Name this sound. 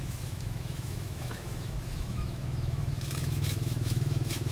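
engine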